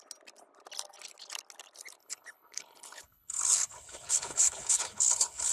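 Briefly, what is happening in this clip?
Scraping and rubbing as the Mazda 5's six-speed manual transmission is pushed and wiggled on its wooden jack cradle to line it up with the engine.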